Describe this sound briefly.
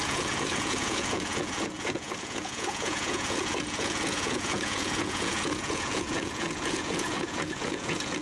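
Homemade jaw crusher running, its engine-driven jaw working with a fast, even pulsing while it crunches chunks of concrete down into gravel.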